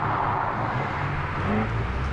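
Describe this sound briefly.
A string of modified Japanese performance cars, among them a Mazda MX-5, a Lexus IS and an R34 Nissan Skyline, accelerating away one after another. Their engines rise in pitch in repeated pulls, each broken off by a gear change.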